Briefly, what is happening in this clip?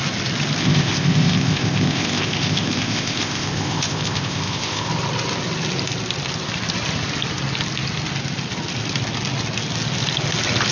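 Chive rice cakes frying in oil in a wide, shallow iron pan.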